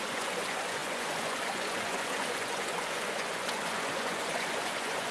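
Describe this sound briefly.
River water flowing, a steady, unbroken sound of running water.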